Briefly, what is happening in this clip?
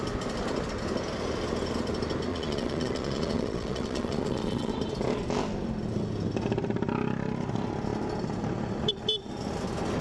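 Motor scooter engine running steadily under way, with road and wind noise.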